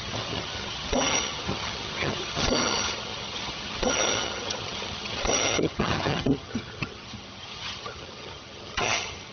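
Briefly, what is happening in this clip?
Steel splitting wedges being driven into a log with an axe.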